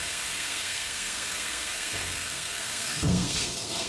Soundscapes > Indoors
You can hear someone running a bath, that is, filling a bathtub with water. Microphones were placed in the hallway outside the bathroom to capture more ambient sound, and only one microphone was placed directly in the bathroom. This is the Single Track from the Mic that was outside the Bathroom in the floor, to generate more "Room-Tone". However there are the other single tracks and a Mixed-Version although available.